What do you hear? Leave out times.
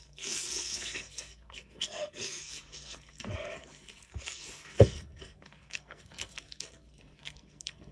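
Close-up eating sounds of a man gnawing meat off a roast sheep's head with his fingers: wet chewing, lip smacking and sucking in irregular bursts, with quieter pauses between.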